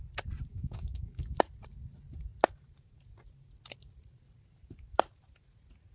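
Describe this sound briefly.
Knife chopping on a cutting board.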